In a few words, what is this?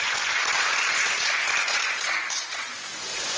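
applause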